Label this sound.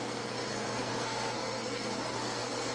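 metal lathe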